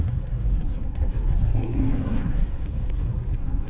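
Car running, heard from inside the cabin: a steady low rumble of engine and road noise. A brief faint voice-like sound rises above it about two seconds in.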